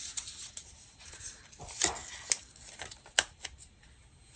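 Thin clear plastic strips of PET-tape stickers rustling and crinkling as they are picked up and handled, with a few sharp light clicks and ticks, the sharpest a little past the middle.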